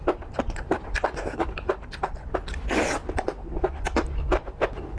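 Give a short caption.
Close-miked slurping and chewing of rice noodles and enoki mushrooms in spicy broth: about four longer slurps, with quick wet mouth clicks between them.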